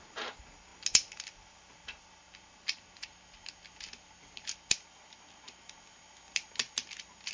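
Plastic Holey Megaminx puzzle pieces clicking as they are picked from a pile and snapped in between the centres around the core: scattered sharp clicks, with a louder rustle lasting about half a second near the start.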